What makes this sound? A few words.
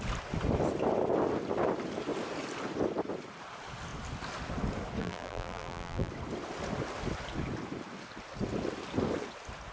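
wind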